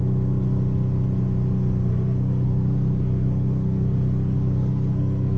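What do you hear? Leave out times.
Side-by-side UTV engine running steadily at low speed, a constant hum heard from inside the open cab.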